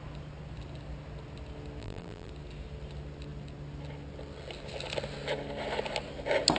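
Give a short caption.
Barbell sleeve on bronze bushings spinning with a plate, almost silent over a faint steady hum.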